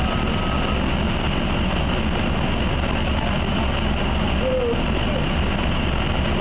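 Inside a NovaBUS RTS city bus standing still with its engine idling: a loud, steady low drone under a constant hiss.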